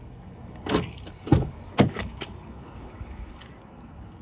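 A Fiat 500X's front door being opened: about four sharp clicks and clunks from the handle and latch within the first two and a half seconds.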